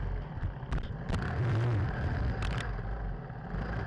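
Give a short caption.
Dirt bike engine running and revving on and off as the bike rides a rough trail, heard close to the rear wheel.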